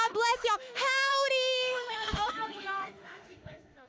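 Several young women's voices calling out and chattering over each other, with one long, steadily held vocal note about a second in; the voices fade out near the end.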